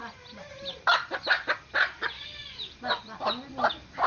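A mother hen clucking in a quick string of short calls while her chicks cheep in thin, high peeps around her as they feed on scattered rice grains.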